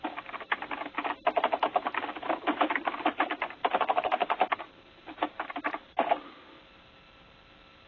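Computer keyboard typing: quick runs of keystrokes for about six seconds, with a brief pause shortly before they stop.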